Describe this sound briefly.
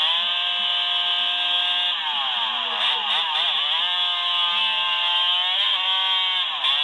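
Yamaha Banshee quad's two-stroke twin engine revving hard in repeated surges.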